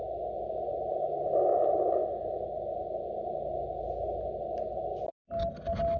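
Xiegu G90 HF transceiver's receiver hiss from its speaker, squeezed into a narrow low band by the receive filter as the operator tunes across the band. The hiss swells briefly about one and a half seconds in. Near the end the sound cuts out for an instant, then a Morse code signal beeps on one steady pitch.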